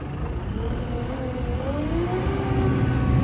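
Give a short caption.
2016 JCB 3CX backhoe loader's four-cylinder diesel engine revving up and down as the machine works its loader bucket into a sand pile and moves about.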